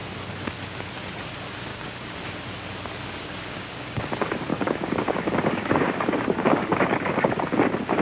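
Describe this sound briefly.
Hoofbeats of several horses at a gallop, a dense clatter over the hiss and hum of an old film soundtrack.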